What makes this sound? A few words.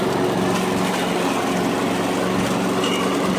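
lawn mower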